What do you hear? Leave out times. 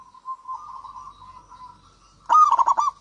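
Zebra dove (perkutut) singing.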